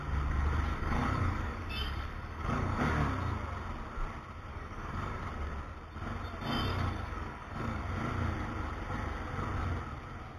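A two-wheeler engine running at low speed, a low rumble that swells and eases every second or two.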